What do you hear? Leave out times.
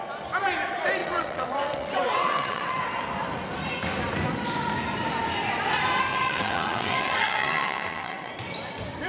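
A basketball bouncing on a hardwood gym floor, with shouting voices echoing through a large gym.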